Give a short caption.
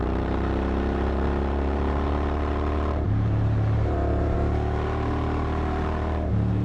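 Honda X-ADV 750's parallel-twin engine through a full Akrapovic exhaust, pulling hard under throttle.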